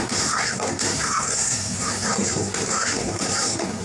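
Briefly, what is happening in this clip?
Metal ladle stirring and scraping in a metal pan of simmering curry sauce.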